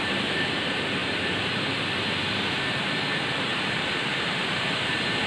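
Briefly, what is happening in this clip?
Steady loud machinery noise of a power plant's turbine hall, where 660 MW steam turbine-generator sets are running: a dense, even rushing roar with a faint high steady whine.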